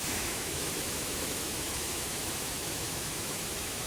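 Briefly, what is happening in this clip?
Rushing water of a small waterfall and a rain-swollen river, a loud, steady hiss.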